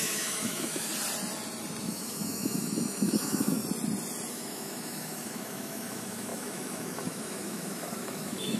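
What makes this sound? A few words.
drone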